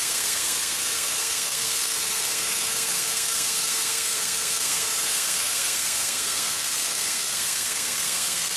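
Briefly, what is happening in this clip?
The GMP King Cobra model helicopter's two-stroke glow engine and rotors running steadily in flight, heard as an even hiss with a faint engine tone drifting in and out.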